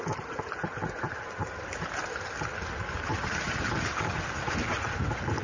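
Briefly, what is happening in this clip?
Acedeck Ares X1 off-road electric skateboard riding over rough ground, with wind buffeting the microphone and frequent irregular knocks and jolts from the bumpy surface.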